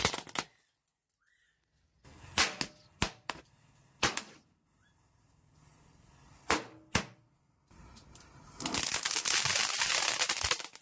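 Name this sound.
firecrackers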